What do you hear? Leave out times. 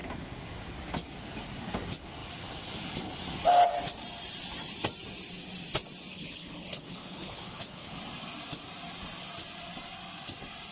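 GWR Modified Hall steam locomotive Wightwick Hall moving slowly at close range.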